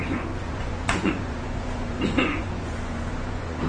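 A few short vocal sounds from a person, near the start, about a second in and a little past two seconds, over a steady low hum of room noise.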